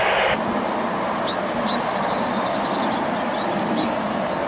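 A few short high bird chirps and a brief quick trill over a steady outdoor background rumble; a louder hiss drops away about half a second in.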